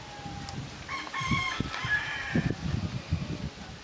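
A rooster crows once, a single call of about a second and a half, over low rustling noise.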